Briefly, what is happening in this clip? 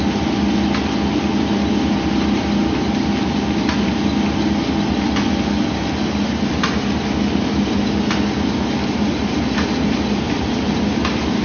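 Commercial electric masala grinding mill running steadily while grinding spice into powder. It makes an even mechanical drone with a faint steady tone above it and scattered light ticks.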